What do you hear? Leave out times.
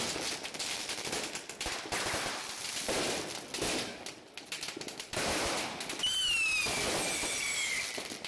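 Fireworks display: rockets bursting in a near-continuous run of bangs and dense crackling.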